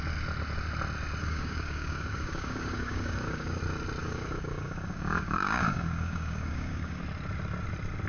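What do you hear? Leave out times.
ATV (quad) engine running steadily while riding a dirt trail, with several short, sharp bursts.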